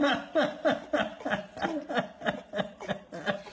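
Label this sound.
laughter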